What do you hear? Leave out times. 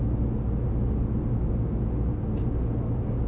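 Boeing 737-800 flight-deck noise on approach: a steady rumble and rush of airflow and engines, with the landing gear extending.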